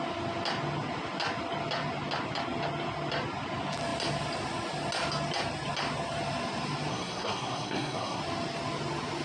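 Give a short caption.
Steady hum of a fishing trawler's deck machinery, with frequent sharp knocks and clanks at irregular intervals; a few are much louder than the rest.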